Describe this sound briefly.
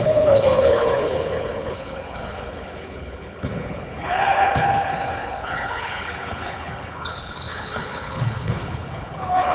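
Indoor volleyball being played in a large, echoing gym: sharp smacks of the ball off players' hands and forearms during rallies, mixed with players' shouted calls and chatter.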